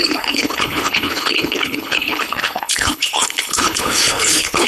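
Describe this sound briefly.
A person chewing and crunching food close to the microphone, in irregular bites.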